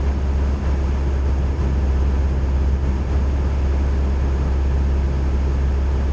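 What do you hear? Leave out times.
Single-engine Cessna Skyhawk's piston engine and propeller droning steadily, heard inside the cabin.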